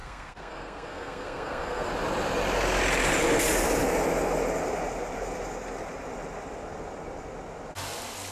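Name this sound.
traffic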